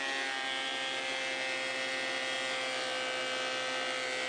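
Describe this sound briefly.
Scheppach HMS1070 planer-thicknesser running as a 150 mm pine board is surface-planed across its two-knife cutter block: a steady, loud motor whine over the hiss of the cut.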